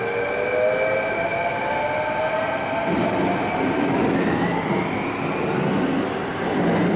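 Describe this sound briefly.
Electric commuter train heard from inside the passenger car: the traction motor whine rises steadily in pitch as the train picks up speed.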